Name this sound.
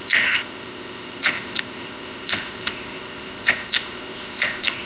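clicks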